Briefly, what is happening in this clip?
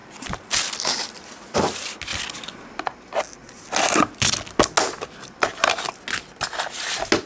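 Hands opening a Panini Dominion hockey card box: cardboard and wrapping rustling, crinkling and tearing, with many short scrapes and knocks at uneven intervals.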